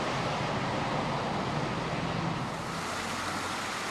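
Steady rushing wash of water as a van ploughs through street floodwater, changing about three seconds in to the hiss of rainwater pouring down.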